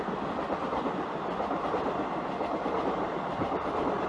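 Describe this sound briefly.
Indian Railways express train passing close by. Its locomotive's horn sounds as it goes past, the pitch dropping.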